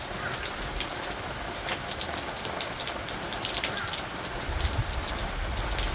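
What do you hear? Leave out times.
Steady spring rain falling on a pavilion's roof and the ground around it, an even hiss with scattered sharp drip ticks.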